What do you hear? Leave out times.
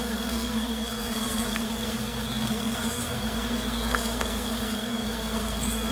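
Honey bees buzzing in numbers, a steady hum, first from bees feeding at an open-feed bucket of sugar water.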